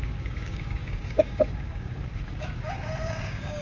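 Chicken clucking: two short, sharp clucks about one and a half seconds in, then a longer drawn-out call near the end, over a steady low rumble.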